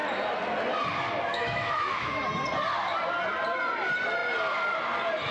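Basketball game in a gym: the crowd talking and shouting over each other, with a ball bouncing on the hardwood court during play.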